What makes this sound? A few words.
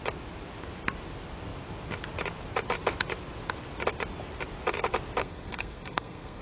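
taps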